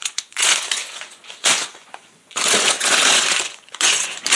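Plastic bags of Lego pieces crinkling and rustling as they are handled and pulled out of the box, in several short bursts with quiet gaps between.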